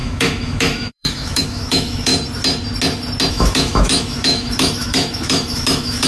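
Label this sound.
tapping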